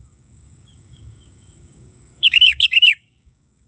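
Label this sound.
bulbul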